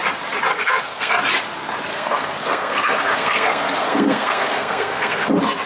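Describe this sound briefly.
A dog panting at close range, broken by several short, loud puffs of breath.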